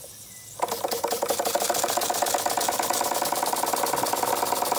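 Bing Vesuv toy live-steam engine, circa 1903, starting to run: it sets in abruptly about a second in with a fast, even beat of chuffs and mechanical clatter that keeps going.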